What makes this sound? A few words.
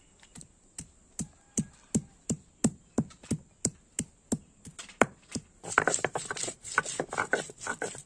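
grinding stone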